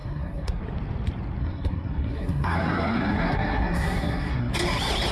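A road vehicle's engine running close by, becoming louder about two and a half seconds in, with a short hiss near the end.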